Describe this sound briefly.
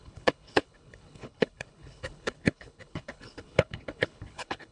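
Chef's knife chopping garlic on a plastic cutting board.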